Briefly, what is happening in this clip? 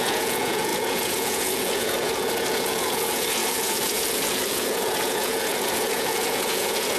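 A loud, steady, unbroken roar from the cooking equipment of a fried-rice stall.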